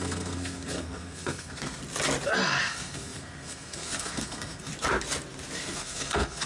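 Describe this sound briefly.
Large cardboard shipping box being opened by hand: flaps pulled apart and tearing, with scrapes and sharp knocks of cardboard.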